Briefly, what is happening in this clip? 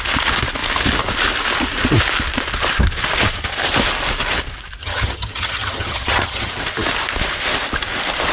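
Bubble wrap crinkling and crackling with packing tape tearing as a carburettor is unwrapped by hand.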